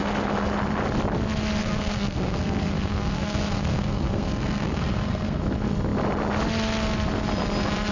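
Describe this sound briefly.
DJI Phantom quadcopter's electric motors and propellers humming steadily in flight, heard from on board, with heavy wind buffeting on the microphone.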